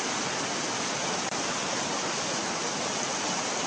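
Steady rushing of a shallow, stony river: an even hiss with no separate events. It drops out for an instant right at the start.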